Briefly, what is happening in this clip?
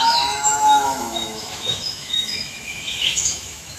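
Small birds chirping and calling, many short high notes overlapping one another.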